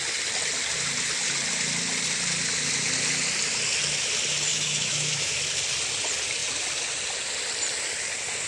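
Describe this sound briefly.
Water running steadily along a shallow irrigation ditch, an even rushing and trickling sound.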